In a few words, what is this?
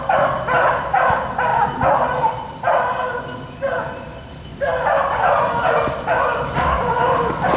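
beagle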